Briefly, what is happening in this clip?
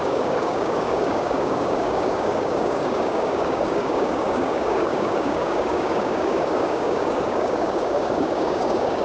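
Shallow river running over a stony bed and around stepping stones: a steady rushing of water.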